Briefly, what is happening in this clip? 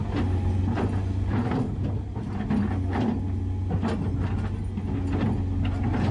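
Heavy truck's diesel engine running close by.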